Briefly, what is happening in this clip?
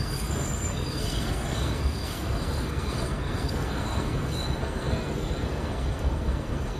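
Vintage subway train running through a tunnel and into a station, with a steady low rumble and scattered high-pitched wheel squeals.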